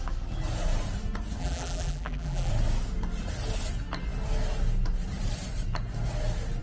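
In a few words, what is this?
laminating roller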